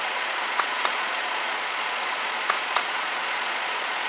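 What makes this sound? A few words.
clicks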